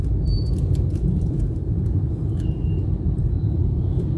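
Steady low rumble of a car idling in stopped traffic, heard from inside the cabin, with a few faint ticks.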